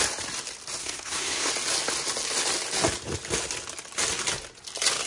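Plastic packaging crinkling as it is pulled open: a continuous rustle broken by many sharp crackles.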